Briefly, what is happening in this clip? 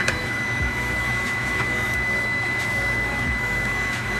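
Pot of instant noodles at a rolling boil, bubbling steadily while tongs stir through them, with a few light knocks of the tongs against the pot. A constant high-pitched whine runs under it.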